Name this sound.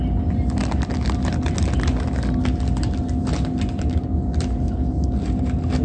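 plastic bag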